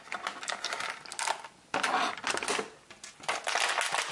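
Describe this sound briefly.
Thin clear plastic packaging crinkling and crackling as it is handled to free an action figure and its accessories. It comes in dense clicking bursts with a couple of short pauses.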